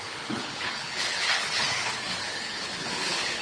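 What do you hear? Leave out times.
Canister vacuum cleaner running steadily, its suction rushing.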